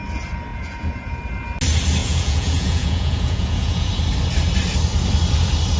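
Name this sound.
freight train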